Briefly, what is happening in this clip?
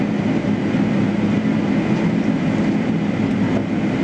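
Steady low rumble inside the cabin of a Boeing 777-300ER taxiing after landing, its GE90 engines at idle.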